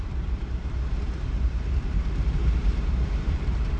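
Steady low rumble of driving noise inside a moving vehicle's cabin.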